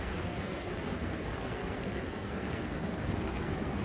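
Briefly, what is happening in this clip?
Heavy storm surf breaking and washing up a sandy beach.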